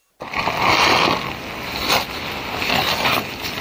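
After a brief dead silence at the start, rustling and crackling of dry leaves and brush being handled close to the microphone, with a few sharp snaps.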